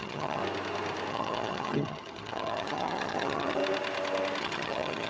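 Cordless electric winch running steadily, a fast even whirring with a rapid fine ticking. There is one sharp thud about two seconds in.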